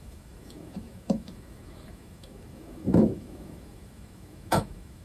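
Accuphase E-480 integrated amplifier's front-panel selector knob being turned by hand: a series of six short clicks at uneven intervals, the loudest about three seconds in.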